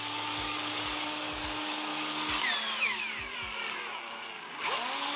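Bosch PSR 960 cordless drill's motor running on its freshly rebuilt Ni-Cd battery pack: it spins up and runs steadily, winds down with a falling whine about halfway, then speeds up again near the end. It is a test run showing the repaired pack drives the drill.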